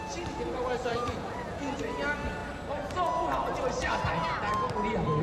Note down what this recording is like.
Politicians speech, Children are playing a game, Rode NT4+Zoom H4n